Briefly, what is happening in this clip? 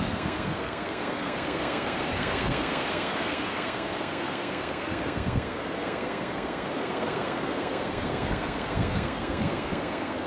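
Hurricane-force wind blowing through palm fronds: a steady, dense rush with irregular low thumps of wind buffeting the microphone.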